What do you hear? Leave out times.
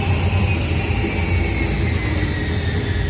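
Tokyu 8500-series electric commuter train's traction motors whining, with the pitch falling steadily as the train slows. The whine sits over a steady low rumble of the running gear.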